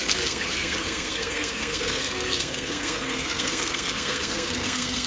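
Water poured in a steady stream from a jug into a potted orchid, splashing onto the bark substrate and leaves.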